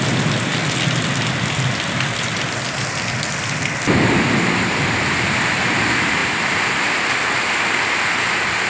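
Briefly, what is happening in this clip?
Heavy rain pouring down steadily, with thunder rumbling.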